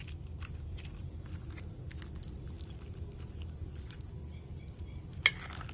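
A metal spoon tossing a dressing-coated lettuce salad in a dish: small wet crackles of leaves and light clicks of the spoon, with one sharp clink against the dish near the end, over a low steady hum.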